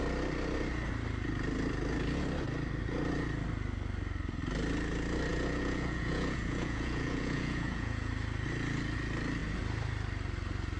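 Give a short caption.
Dirt-bike engine, a Kawasaki KLX300R's single-cylinder four-stroke, running continuously while riding a trail.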